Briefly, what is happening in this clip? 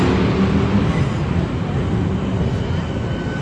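Passenger train crossing the steel truss railway bridge alongside.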